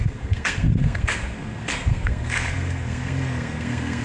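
A distant motor vehicle's engine running with a steady low hum, rising in about two and a half seconds in, heard from the mountain above the road. Before it come a few sharp clicks and low thumps.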